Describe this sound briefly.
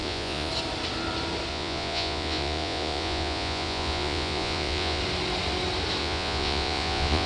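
Seibu 2000 series electric train running, heard from on board: steady rumble of wheels on rail, with the motor whine of its chopper-controlled traction motors slowly rising in pitch as it gathers speed.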